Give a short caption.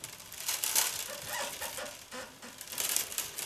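Willow rods rustling and scraping against each other and the woven wicker as hands weave them into a basket, in irregular scratchy bursts.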